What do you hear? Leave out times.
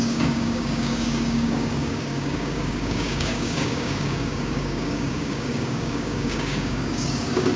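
Steelco VS6/2 steam sterilizer running with a steady mechanical hum.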